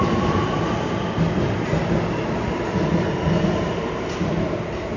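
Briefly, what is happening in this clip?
Yokohama Municipal Subway Blue Line train pulling out of the station. Its traction motors whine, rising steadily in pitch as it accelerates, over the rumble of wheels on the rails.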